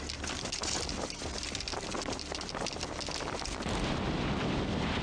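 Wind rushing over a motorcyclist's camera microphone, with a vehicle running underneath and short knocks or handling noises. The sound changes abruptly about four seconds in, to a louder, deeper rumble of wind.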